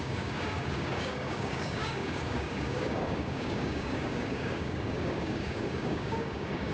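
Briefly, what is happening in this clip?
Loaded covered hopper cars of a freight train rolling past: a steady rumble of steel wheels on the rail with a continuous clickety-clack.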